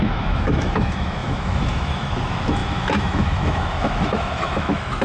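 A steady low rumble with about seven light knocks and clicks scattered through it, the sharpest about three seconds in.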